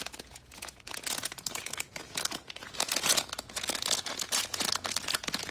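Foil blind-bag pouch crinkling sharply and irregularly as it is squeezed and torn open by hand.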